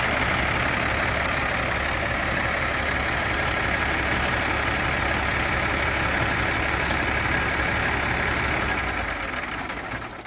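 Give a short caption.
Diesel engine of a 2007 Volvo day cab truck tractor idling steadily, a red Cummins engine under the tilted hood.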